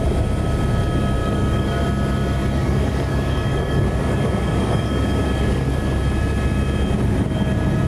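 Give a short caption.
Helicopter engine and rotor noise heard from inside the cabin: a loud, steady drone with a thin, steady high whine over it.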